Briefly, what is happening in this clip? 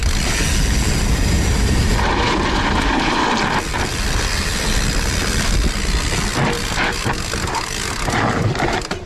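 Mountain bike riding fast down a dirt forest singletrack: tyres rolling over dirt and leaves, the bike rattling with short knocks over bumps, and wind rushing steadily over the microphone.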